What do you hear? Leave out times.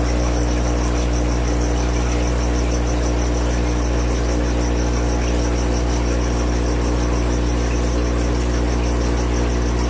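Steady low electrical hum of aquarium equipment.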